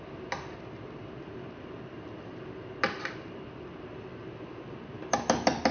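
Metal serving spoon knocking against the rim of a cooking pan of rice: a single click, a sharper clink a few seconds later, then a quick run of about half a dozen ringing taps near the end. A steady low hum runs beneath.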